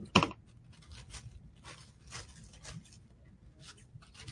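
Thin clear plastic sheet crinkling softly as it is handled and snipped with scissors, in short irregular strokes.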